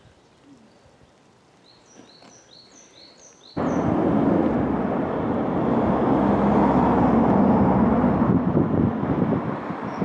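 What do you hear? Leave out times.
A diesel freight locomotive hauling a train of tank wagons approaches.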